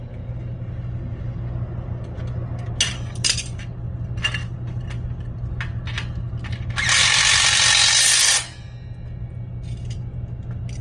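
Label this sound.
power tool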